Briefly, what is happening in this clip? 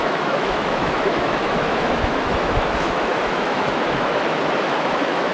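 The River Wye rushing over rocks, a steady, even rush of flowing water.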